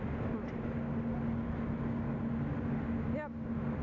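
A steady low mechanical hum over a constant rush of noise, with a single spoken word near the end.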